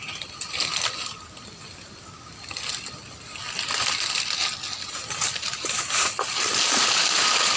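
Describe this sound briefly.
Footsteps crunching through dry leaf litter and brushing against twigs and branches.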